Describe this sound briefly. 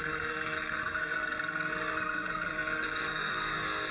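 Engine running steadily with a rushing noise over it.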